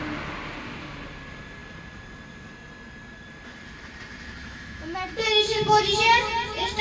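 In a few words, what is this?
children's voices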